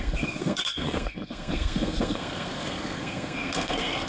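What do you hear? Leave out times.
Water poured from a metal cup into an aluminium bowl of split peas, splashing onto the peas, with sharp clinks of metal bowls being handled and set down before and after.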